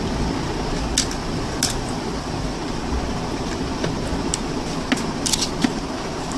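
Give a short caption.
Crackles and sharp clicks from the aluminium pouch foil and coated electrode sheets of an opened lithium phone battery being handled and unrolled.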